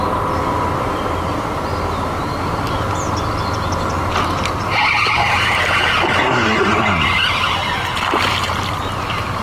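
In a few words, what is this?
fish splashing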